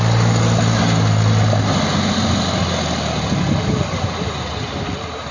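Diesel tractor engine running under load as it hauls a sugarcane-laden trolley. A steady hum for about two seconds, then the engine note breaks up and turns quieter and rougher as the rig moves off across the road.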